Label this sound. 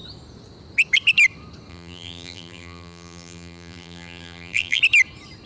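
bulbul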